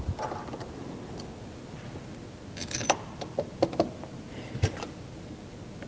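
Small, faint metal clicks and taps as hex screws and an Allen key are handled and set into the body of a hydraulic solenoid valve. The clicks are scattered, mostly about halfway through, with a few more near the end.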